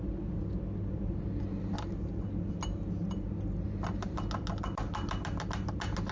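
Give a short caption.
Light, irregular clicking and tapping of plastic against glass as salicylic acid powder is tapped through a plastic funnel into a glass Erlenmeyer flask: a few single taps.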